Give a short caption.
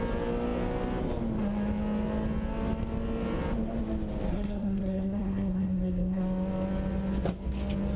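Engine of a Peugeot 106 Group N rally car heard from inside the cabin, driven hard at high revs, with the revs falling and climbing again several times as the car shifts gear and brakes for corners.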